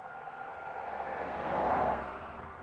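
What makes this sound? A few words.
car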